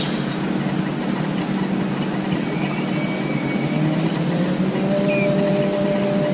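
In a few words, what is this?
birds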